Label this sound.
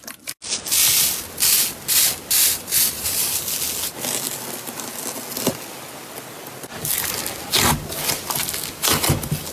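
slime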